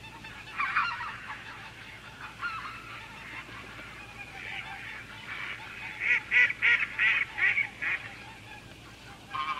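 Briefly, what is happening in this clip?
A flock of wild geese calling continuously, many overlapping honks at once.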